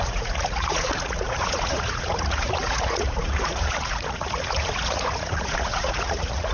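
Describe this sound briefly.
Water rushing and splashing along a kayak's hull as it is paddled across calm water, a steady fizzing wash with a low, uneven rumble beneath.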